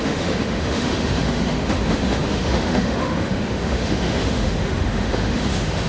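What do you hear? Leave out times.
Freight train cars rolling past close by: a steady rumble of steel wheels on rail with clickety-clack over the rail joints, and a few sharper clanks along the way.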